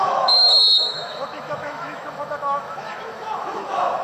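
A short, loud blast on a referee's whistle about half a second in, then the low chatter of a crowd in a large hall.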